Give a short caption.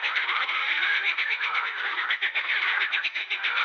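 Chorus of edible frogs croaking, many males at once with their paired white vocal sacs puffed out, the calls made of quick pulses that overlap.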